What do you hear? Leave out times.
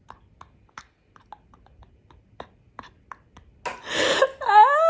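Small clicks and crackles as a champagne bottle's foil and cork are worked loose by hand.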